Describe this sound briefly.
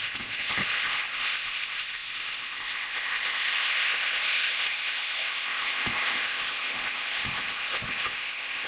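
Diced Spam and sliced onion sizzling as they are stir-fried with wooden chopsticks in a small rectangular frying pan on a portable gas burner, with the chopsticks clicking against the pan.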